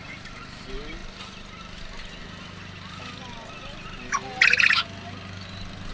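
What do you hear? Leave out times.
Coturnix quail calling.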